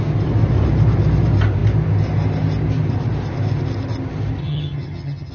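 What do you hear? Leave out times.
Small rubbing and a few light clicks as a keypad phone's circuit board is handled and brushed, over a steady low background rumble.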